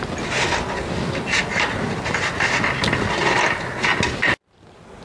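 Hardened sugar candies being peeled off a greased stainless-steel tray by hand: faint scraping with a few light clicks of candy and fingers on the metal, then a sudden cut to silence near the end.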